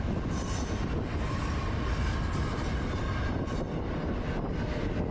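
Empty double-stack intermodal well cars of a Norfolk Southern freight train rolling past, their steel wheels rumbling steadily on the rails. A faint high squeal comes and goes over the rumble.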